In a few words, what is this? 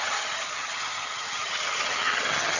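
ambient noise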